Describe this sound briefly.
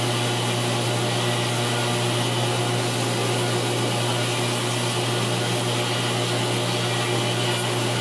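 A 2x72 belt grinder running steadily, with the steel blade of a folding pocket knife held against the moving belt and being ground.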